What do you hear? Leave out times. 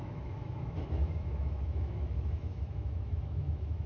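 Inside a Hyundai Rotem K-Train electric multiple unit running: low wheel-and-track rumble with a steady hum.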